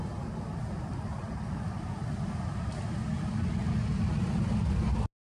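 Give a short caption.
Steady outdoor rumble and hiss, heaviest in the low end.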